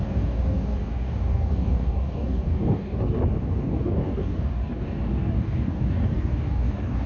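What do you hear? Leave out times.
Seibu 20000-series electric commuter train pulling out of a station stop and running along the platform, its motors and wheels making a steady rumble.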